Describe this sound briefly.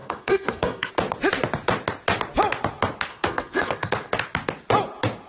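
Hands clapping in a quick, steady rhythm, with voices calling and whooping over the claps.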